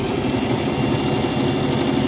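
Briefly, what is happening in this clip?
Domestic electric sewing machine stitching a seam through pinned fabric.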